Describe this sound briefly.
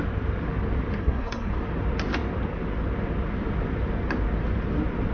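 A few sharp metallic clicks and taps from hand-adjusting a lathe's four-jaw chuck with its chuck key, over a steady workshop hum.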